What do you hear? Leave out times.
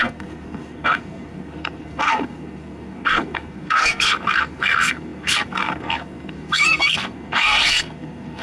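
See 'n Say toy's small plastic record turned by hand under its needle and diaphragm, playing uneven snatches of the recorded animal sounds and voice.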